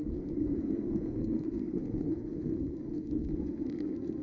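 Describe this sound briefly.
Steady wind and road noise from a Yamaha NMAX scooter riding at about 50 km/h on a wet road.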